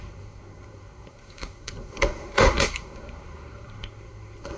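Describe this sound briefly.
Punch-down tool seating wires into the insulation-displacement slots of a keystone network jack, its blade cutting through the insulation.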